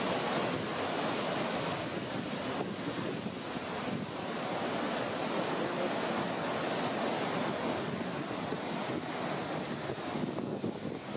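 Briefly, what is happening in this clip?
A large waterfall of muddy floodwater rushing over a broad rock ledge: a loud, steady, unbroken rush of water, with some wind buffeting the microphone.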